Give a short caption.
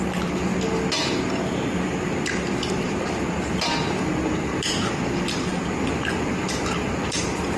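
Hand-eating sounds: fingers mixing rice and curry on a metal plate, and chewing, with a few sharp clicks scattered through.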